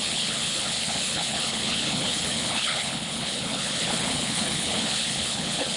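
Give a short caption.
High-pressure water jet from a pressure-washer wand hissing steadily as it rinses foam off a car, with the washer's engine running underneath.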